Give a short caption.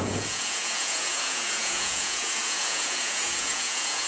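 Dyson cordless stick vacuum cleaner running steadily, a constant rush of air with a high motor whine.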